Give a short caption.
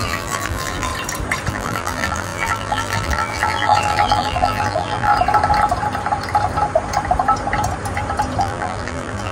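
Tea being poured from a porcelain gaiwan into a glass pitcher: a thin stream of liquid trickling and dripping into the glass.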